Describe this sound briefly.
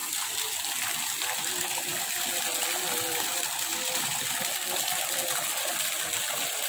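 Water jets from pond fountains arcing down and splashing steadily onto the pond's surface, a continuous rushing spatter.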